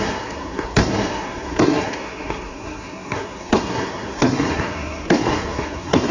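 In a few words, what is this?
fireworks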